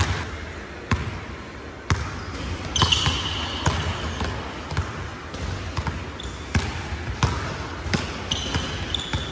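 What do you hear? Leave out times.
A basketball dribbled on a hardwood gym floor during one-on-one play: a run of sharp bounces, with short high squeaks from sneakers.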